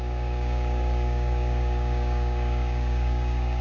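Steady electrical hum of running aquarium equipment, a low drone made of several held tones that does not change.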